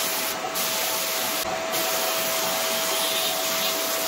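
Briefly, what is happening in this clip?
Sandblast gun in a blasting cabinet, blasting rusty cast-iron scale parts with a steady hiss of air and abrasive, a thin steady whistle running through it. The hiss drops briefly a few times.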